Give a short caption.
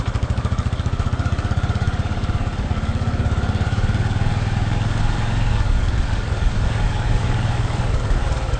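Small motorcycle engine running as it rides along a paved street, its pitch rising and falling with the throttle over a steady low rumble.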